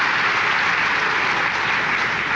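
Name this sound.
applause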